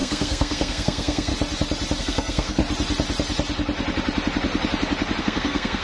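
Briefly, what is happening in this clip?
Engine-driven homemade circular sawmill running, its engine chugging with rapid, even pulses while the blade cuts along a log.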